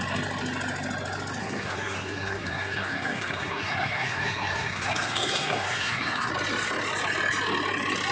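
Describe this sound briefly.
Diesel engines of a JCB 3DX backhoe loader and a Massey Ferguson 7250 DI tractor running, while the tractor pulls a trolley heavily loaded with sand.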